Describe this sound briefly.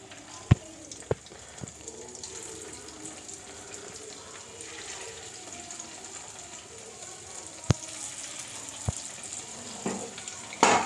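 Marinated chicken pieces deep-frying in hot oil in a clay pot as they are dropped in: a steady sizzle with scattered pops and crackles.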